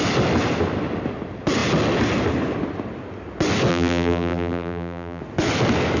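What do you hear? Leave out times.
Black Cat 'American Summer' 36-shot consumer firework cake firing shot after shot.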